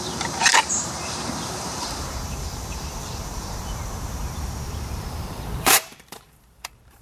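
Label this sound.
air rifle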